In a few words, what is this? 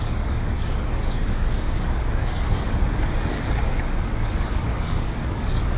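ambient noise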